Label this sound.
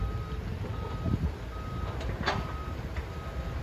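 backup alarm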